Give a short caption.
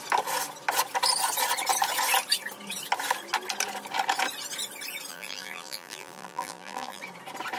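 Handwork on wooden parts: intermittent rubbing and scraping with scattered knocks.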